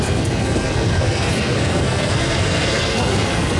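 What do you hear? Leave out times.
A train rolling past, its cars' wheels running along the rails in a steady, loud stream of noise.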